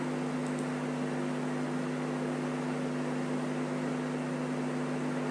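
Steady low electrical hum with an even hiss underneath, unchanging throughout: room tone with no speech.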